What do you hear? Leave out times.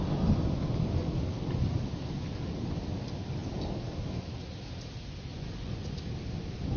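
Thunder rumbling over steady rain from a thunderstorm.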